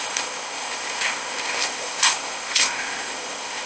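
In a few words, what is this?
mirror glass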